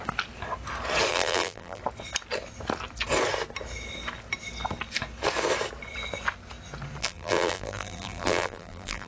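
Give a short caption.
Close-miked eating of black bean noodles: wet chewing and slurping with many short clicks and smacks, and a few longer slurps.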